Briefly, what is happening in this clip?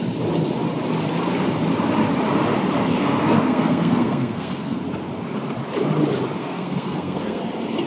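Personal watercraft engine running through breaking surf, its note rising and falling as it manoeuvres, over the steady wash of waves and spray. Wind buffets the microphone.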